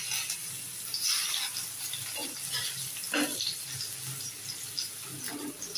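Marinated seer fish pieces sizzling in a shallow layer of oil on a non-stick tawa, with a few sharp scrapes and taps of a steel slotted spatula as the pieces are turned over. The loudest tap comes a little after the middle.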